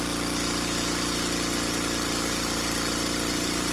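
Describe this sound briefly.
Timber Harvester bandsaw mill running with its engine going steadily over a wide hiss.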